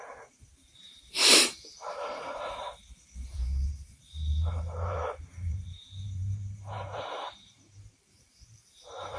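Breathing close to the microphone, a breath about every two seconds, with one short sharp burst of noise about one and a half seconds in, the loudest sound. A low rumble runs under the later breaths.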